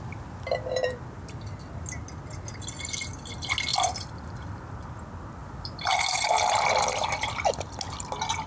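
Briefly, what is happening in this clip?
Scattered light clinks and taps of cookware.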